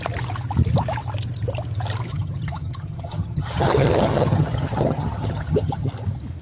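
Water splashing and sloshing as a person wades and gropes with his hands in shallow muddy water, in scattered small splashes with a busier stretch about three and a half seconds in.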